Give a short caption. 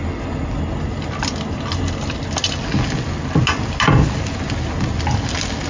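Beaten egg sizzling in an oiled rectangular omelette pan as a wooden spatula scrapes and rolls it, with light taps and knocks of the spatula on the pan.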